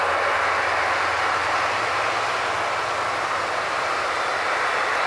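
Jet airliner engine noise from an aircraft out of sight: a steady rush with a low hum under it.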